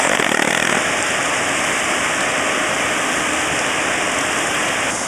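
Steady rush of water from the stream running over rocks below the dam, with a louder burst of noise in about the first second.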